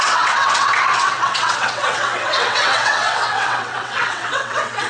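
A congregation laughing, the laughter slowly dying down.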